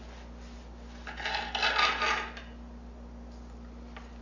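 Chicago Cutlery DesignPro 8-inch serrated bread knife sawing through the crust of a French bread loaf: one rasping cut, about a second long, starting about a second in.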